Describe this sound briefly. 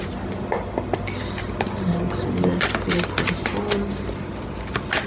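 Tarot cards being handled and shuffled: scattered short, sharp taps and snaps of cards over a faint steady low hum.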